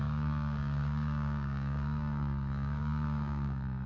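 ATV engine running at steady high revs, its pitch holding nearly constant, then easing off near the end.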